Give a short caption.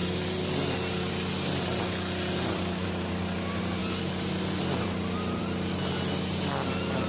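Backpack brush cutter's small engine running steadily, its line trimmer head whirring through grass, together with a walk-behind lawn mower's Honda 190cc engine running. The engines hold a steady pitch with no let-up.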